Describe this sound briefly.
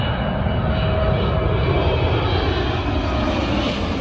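Jet airliners on final approach passing low overhead.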